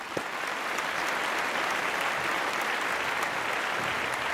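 Applause: many hands clapping in a dense, steady stream.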